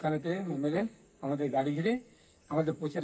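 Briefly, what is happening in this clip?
A man speaking Bengali in three short phrases with pauses between, over a faint steady high-pitched whine.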